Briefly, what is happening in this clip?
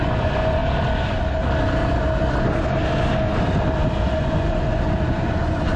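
Yamaha Serow 250's single-cylinder four-stroke engine running steadily while riding, with wind rush on the microphone.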